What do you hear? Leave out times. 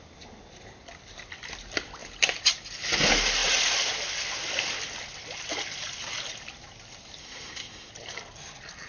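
Water splashing and sloshing in a backyard hot tub as a French bulldog puppy falls in and a man jumps in to lift her out, picked up by a security camera's microphone.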